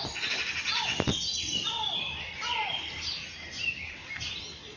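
Many birds singing and chirping at once in a morning chorus, with short falling notes repeating every second or so over a busy mix of higher chirps. A single sharp click comes about a second in.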